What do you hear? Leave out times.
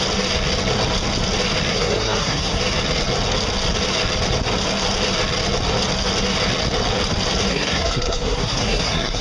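Solar-electric and pedal-powered boat under way: a steady running hum with a faint high whine over water and drivetrain noise.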